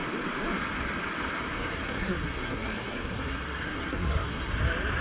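Whitewater rapids of a creek running in high water, rushing steadily around a river tube, with low rumbling buffeting on the microphone.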